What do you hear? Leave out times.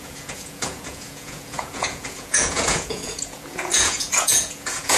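Irregular clinks and knocks on a stainless steel food bowl as a bull terrier and a kitten eat raw minced meat from it.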